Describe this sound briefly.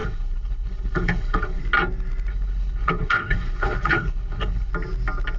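Steady low rumble of a small boat rocking in rough sea, with irregular clicks and knocks through it.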